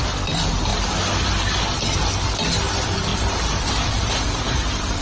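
Strips of beef tenderloin sizzling in olive oil and garlic in a stainless-steel pan while being stirred, with a steady frying hiss. The metal spoon clinks and scrapes against the pan several times in the first three seconds.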